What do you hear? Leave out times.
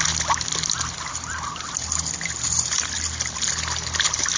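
Muscovy ducks dabbling and drinking in a shallow puddle: many small, irregular splashes and water dribbling off their bills.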